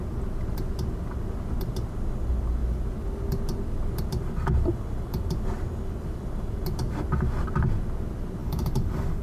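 Computer mouse clicking: sharp clicks, mostly in quick pairs, every second or two, with three duller, louder knocks in between.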